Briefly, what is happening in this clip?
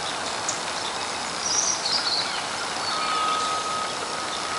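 Outdoor pond ambience: a steady background hiss.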